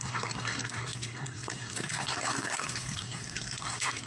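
Shallow water trickling and splashing in many small, irregular splashes as a fishing net is hauled in by hand through the water.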